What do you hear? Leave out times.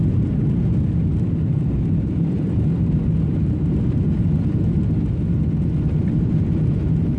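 Steady low rumble of a jet airliner heard from inside the cabin as it rolls along the runway on the ground, engine noise mixed with the rumble of the wheels.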